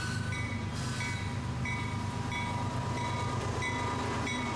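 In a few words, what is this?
locomotive bell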